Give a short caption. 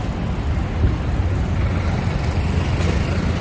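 Steady traffic and road noise heard from a vehicle moving through city streets, with a continuous low rumble.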